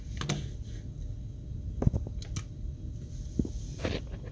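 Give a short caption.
Steady low hum from running computer equipment, with scattered sharp clicks.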